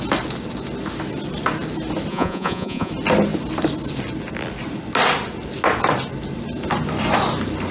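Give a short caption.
Gloved hands handling a monitor cable and wiping it with a cloth.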